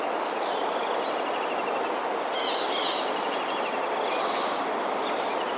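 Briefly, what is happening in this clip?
Outdoor ambience.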